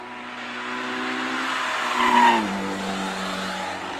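Citroën AX hatchback's engine running at steady revs as the car drives by on a wet track, with tyres hissing on the wet road. It grows louder, passes about two and a half seconds in, where its pitch drops, and then fades away.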